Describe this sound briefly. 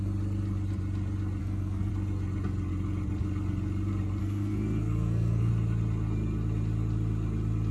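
BMW 335i's N54 twin-turbo straight-six idling steadily just after start-up, heard from inside the cabin, running smoothly on a freshly replaced fuel injector while being checked for leaks.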